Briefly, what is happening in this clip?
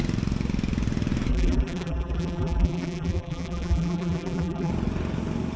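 Honda Beat scooter's small single-cylinder engine running as it moves through traffic, with road and wind noise and other motorcycles, cars and a truck close by. The noise is steady.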